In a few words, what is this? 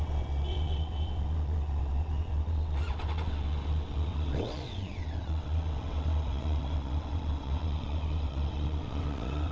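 motorcycle engine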